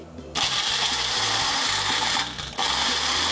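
Magic Bullet blender motor running in pulses as the cup is pressed down on the base. It starts about half a second in, stops briefly near the middle, then runs on. The mix of fruit, milk and yogurt is staying chunky, with the yogurt stuck at the top of the cup.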